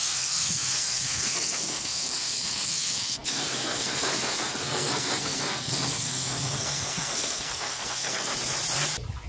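Steady, bright spraying hiss, broken by a brief gap about three and a half seconds in and stopping abruptly near the end.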